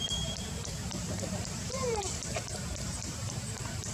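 Outdoor ambience: high, sharp ticks repeating evenly at about four a second over a faint steady high hum. About two seconds in, a short falling animal call sounds once.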